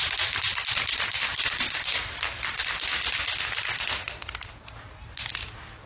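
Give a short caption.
Aerosol spray paint can spraying in hissing bursts.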